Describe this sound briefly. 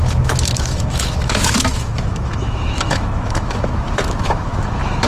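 Scattered knocks, clicks and scrapes of a plastic printer and power cords being handled and pulled about in a junk pile, over a steady low rumble.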